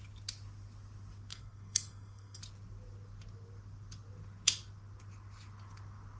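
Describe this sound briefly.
Scattered small clicks and ticks of model-kit parts being handled and fitted together by hand, with about four sharper clicks among them. A low steady hum runs underneath.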